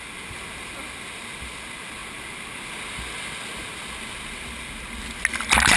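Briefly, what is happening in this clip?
Surf washing over a GoPro's waterproof case at the waterline: four loud bursts of splashing water.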